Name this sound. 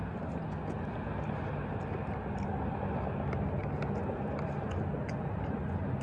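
engine noise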